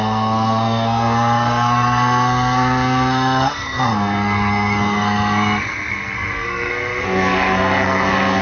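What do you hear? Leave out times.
Vespa largeframe scooter's two-stroke single-cylinder engine pulling under way, its pitch climbing slowly.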